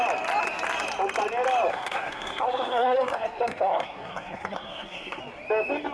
Manifestació Sanitat
Movement against the economic cuts in the health service, afecting what is understood as a service and not as an elit privilege.
Barcelona, Spain, April 2011